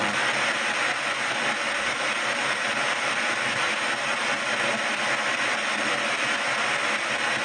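PSB7 spirit box (ghost box) in reverse sweep, played through stereo speakers: a steady hiss of radio static as the receiver scans rapidly through the radio band.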